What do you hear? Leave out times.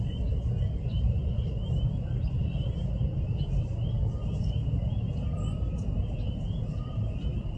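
A dense evening chorus of many high, quick, slightly rising peeping calls, overlapping without a break, over a low steady rumble.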